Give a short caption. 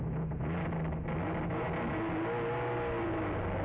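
Rally car engine driven hard, heard from onboard.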